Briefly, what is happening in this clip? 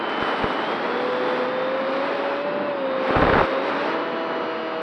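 Onboard sound of a model Spitfire's motor and propeller in flight.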